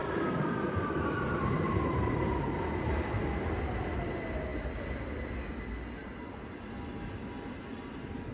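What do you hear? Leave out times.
London Underground Victoria Line 2009 Stock train braking into the platform: rumble with the falling whine of its traction motors as it slows.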